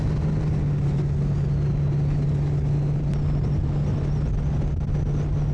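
Motorboat engine running steadily at speed, a constant low hum under loud rushing wind and water noise.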